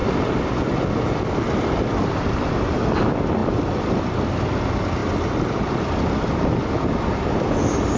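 Steady low rumble of ship and crane machinery at work, mixed with wind on the microphone.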